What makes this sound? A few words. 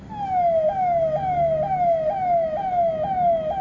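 siren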